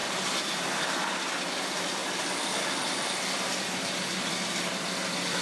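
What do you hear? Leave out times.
Plastic crusher (granulator) running steadily, grinding plastic pipes fed down its chute into granules: a continuous mechanical din with a constant low hum underneath.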